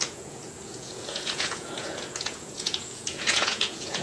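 A few faint, scattered crackles as a small plastic packet of French dressing is squeezed out over a salad, against near silence.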